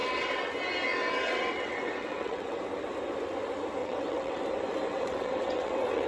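O gauge model diesel locomotive running on three-rail track, its onboard sound system blowing the horn for the first couple of seconds, then a steady running rumble.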